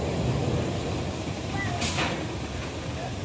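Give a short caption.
Spinning mouse roller coaster car running along its steel track: a steady rolling rumble of wheels on rail, with a few sharp clacks.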